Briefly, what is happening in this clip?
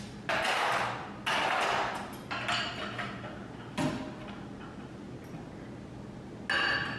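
Dishes being put away in kitchen cabinets.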